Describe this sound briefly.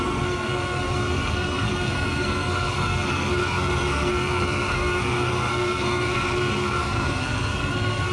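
Reid No. 2-C surface grinder running under power, its spindle motor and grinding wheel turning with a steady hum and a few held tones, not cutting.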